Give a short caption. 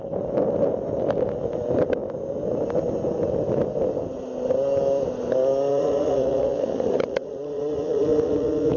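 Rotax Max 125cc single-cylinder two-stroke kart engine heard onboard, revving up and down as the kart slows for corners and accelerates out, its pitch falling and rising several times. A steady rush of wind and spray noise runs underneath.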